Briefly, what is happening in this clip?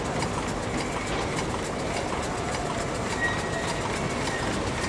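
1929 Sentinel steam waggon's undertype steam engine running, with a steady hiss of escaping steam over a fast, even mechanical clatter.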